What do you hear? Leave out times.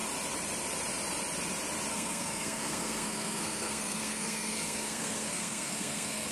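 Ergin ER 4200 automatic carpet washing machine running, its 80–120 bar rinse jets spraying water onto a rug on the conveyor with a steady hiss over a steady motor hum.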